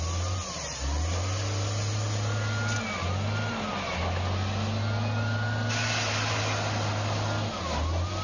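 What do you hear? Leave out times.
A wheel loader's diesel engine revs up hard and drops back several times, holding high revs for long stretches while it digs into and lifts loads of crushed stone.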